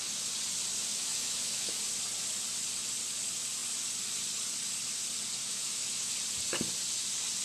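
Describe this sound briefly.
Hot oil sizzling steadily as battered chicken wings and okra deep-fry in a wok, with a few light clicks of metal utensils.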